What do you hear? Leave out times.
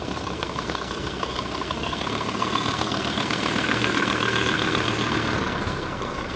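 Off-road vehicles, a line of 4x4 SUVs and a van, driving slowly past on a dirt forest track.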